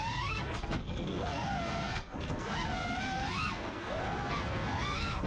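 FPV racing quadcopter's brushless motors whining in flight, the pitch surging up and falling back sharply again and again as the throttle is punched and chopped through flips and rolls. Wind rushes over the onboard camera's microphone.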